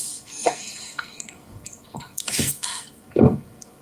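Soft, wet chewing of a mouthful of burger, in irregular smacks and squishes. There is a louder single thump about three and a half seconds in.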